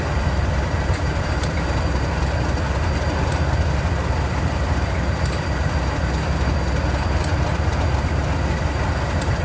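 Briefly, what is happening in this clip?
English Electric Class 37 diesel locomotive with its 12CSVT V12 engine running steadily at idle.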